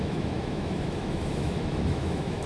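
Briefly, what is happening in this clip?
Steady low engine and road rumble heard from inside a moving double-decker bus.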